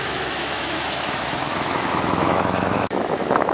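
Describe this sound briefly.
Scania NGS V8 truck engine running as the truck drives past, a steady low engine note growing louder.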